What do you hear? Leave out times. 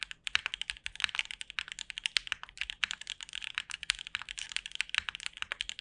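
Fast, continuous typing on a custom 60% top-mount mechanical keyboard with a POM plate, lubed and filmed SP-Star Polaris White switches and Cherry-profile keycaps: a dense stream of keystrokes with a few brief pauses.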